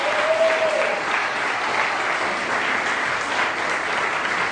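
Congregation applauding steadily, with one short cheer near the start.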